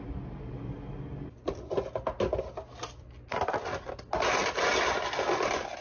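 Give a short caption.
Ice cubes clattering and clinking into a glass mug in several uneven bursts.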